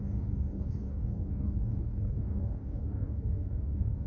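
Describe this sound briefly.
Container ship under way: a steady low rumble of its engines and machinery with a constant low hum.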